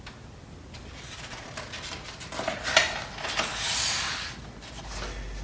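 A page of a hardcover picture book being turned by hand: faint paper rustling with a small tap about three seconds in.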